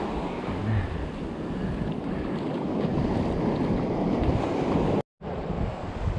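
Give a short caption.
Small surf washing up on a sandy beach, a steady wash of waves with wind buffeting the microphone.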